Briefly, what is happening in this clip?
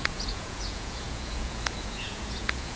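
Small birds chirping faintly and sporadically, high short calls scattered through, over a steady low rumble.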